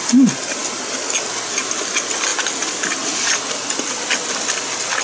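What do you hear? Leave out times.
Eating close to the microphone: soft chewing and mouth sounds with light clicks of chopsticks.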